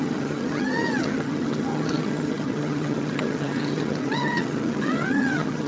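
Newborn kittens mewing faintly while their mother licks them clean: a few short, high mews that rise and fall in pitch, one about half a second in and two more past the middle.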